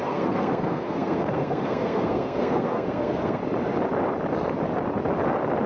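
Steady rush of railway passenger coaches running close alongside on the next track, heard from an open carriage window, with wind on the microphone.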